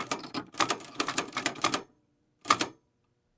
Sound effects > Objects / House appliances
Typewriter Typing 02
A foley recording of a vintage typewriter at medium distance of the microphone typing swiftly.
Una grabación de foley de una máquina de escribir vintage a distancia media del micrófono escribiendo rápidamente.
Bell, Ding, Foley, Keyboard, Keys, Mechanical, Old, Typewriter, Vintage